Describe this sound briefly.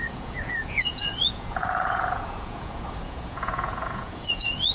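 Songbirds chirping.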